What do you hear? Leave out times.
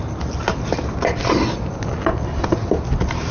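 Knife carving a tomahawk ribeye off its bone on a wooden cutting board, with a run of sharp knocks of blade and bone against the board.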